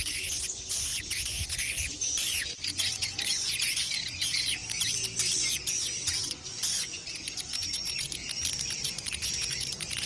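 Swiftlets chirping and twittering in a dense, unbroken chorus of high calls, adult and chick calls together, the kind of call used to draw swiftlets into a nesting house. Past the middle, a clear high whistled note repeats about once a second.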